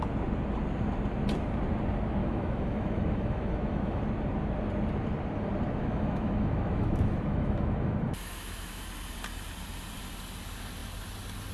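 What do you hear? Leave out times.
Steady drone and road noise inside a moving Mercedes-Benz truck cab at about 72 km/h.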